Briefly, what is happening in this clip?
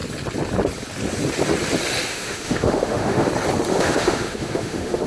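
Wind buffeting the microphone in uneven surges, over the swish and scrape of sliding down packed snow.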